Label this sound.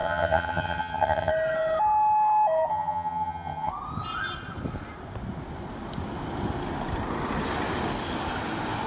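siren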